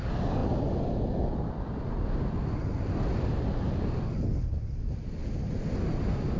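Wind buffeting the camera's microphone in the airflow of a paraglider in flight: a loud, steady, low rumbling rush that eases briefly about four and a half seconds in.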